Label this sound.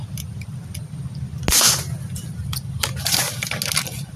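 air gun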